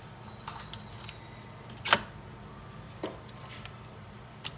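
Light clicks and taps of small tools being handled on a repair bench, the sharpest click about two seconds in, over a steady low hum.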